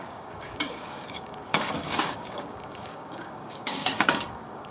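Hot charcoal briquettes clinking and scraping in a metal pan as a metal chimney starter is lifted off them and they are moved with metal tongs: a sharp knock at the start, then clusters of clinks and scrapes about two seconds in and again about four seconds in.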